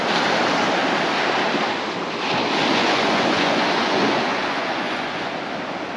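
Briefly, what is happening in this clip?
Small waves breaking and washing up a sandy beach.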